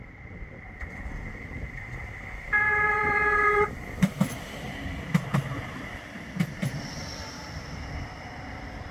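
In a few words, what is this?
tram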